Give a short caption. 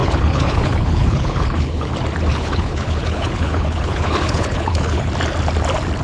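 Small sea waves washing and lapping against shoreline rocks.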